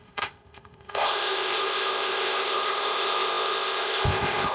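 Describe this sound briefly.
Black & Decker cordless drill driver with a screwdriver bit, spinning freely with no load. The trigger is pulled about a dozen times.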